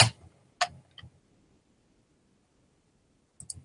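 A few sharp computer mouse clicks: a loud one just after the start, a softer one just under a second in, and a couple of faint ones near the end, with near silence between.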